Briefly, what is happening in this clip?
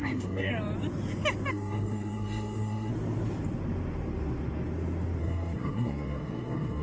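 Steady low rumble of road and engine noise inside a moving car's cabin.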